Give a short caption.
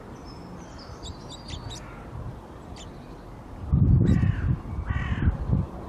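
Garden birdsong: small birds chirping and twittering.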